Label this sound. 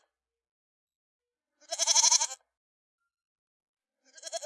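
goat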